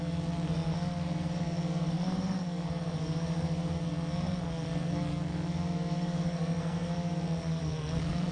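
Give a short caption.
Blade 350QX quadcopter's four brushless electric motors and propellers, heard from the camera mounted on the drone. The motors spin up at a low idle.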